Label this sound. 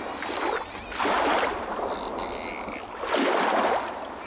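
water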